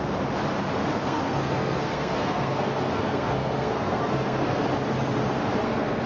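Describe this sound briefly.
Steady roar of distant road and rail traffic mixed with wind, with a low droning hum that swells and fades several times.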